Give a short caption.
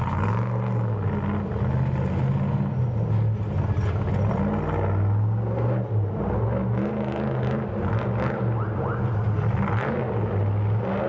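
Trophy Truck engine running hard, its note stepping up and down as the throttle changes, with many sharp clicks and crunches of the tyres over rocks and gravel.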